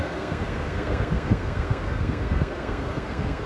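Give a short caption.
Wind buffeting the microphone: a loud, gusty low rumble that rises and falls in surges.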